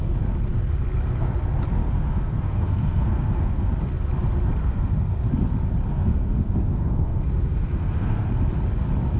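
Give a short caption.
Steady low rumble of wind buffeting the microphone of a bike-mounted action camera as the bicycle rolls along.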